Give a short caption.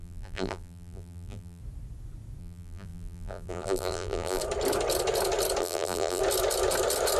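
A few light clicks.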